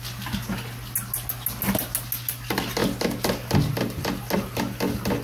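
Rottweiler puppies scrabbling at a wooden box wall with sharp clicks of claws, then whimpering in short squeaks repeated about four or five times a second.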